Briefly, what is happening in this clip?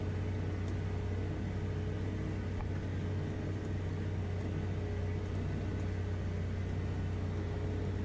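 Case Maxxum tractor's diesel engine running steadily under load, heard from on board as it pulls an offset disc harrow through the soil.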